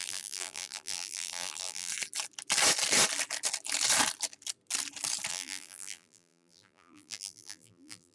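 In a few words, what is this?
card pack wrapper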